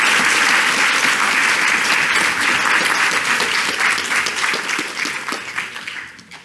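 Audience applauding: a dense, steady spell of many people clapping that thins and dies away near the end.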